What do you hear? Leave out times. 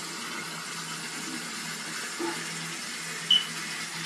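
Water running steadily from a bathroom faucet into a plastic basin as it fills with about two cups of water.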